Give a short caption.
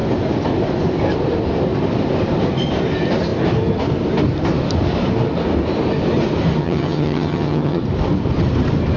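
R62 subway car running steadily through the tunnel, heard from inside the car: a continuous loud noise of wheels on rails, with a few faint clicks.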